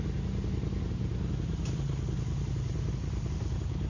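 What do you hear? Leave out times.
Polaris RZR side-by-side's engine running steadily at low speed, a continuous low drone while crawling a rocky trail.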